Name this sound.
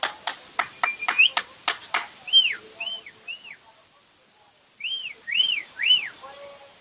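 whistle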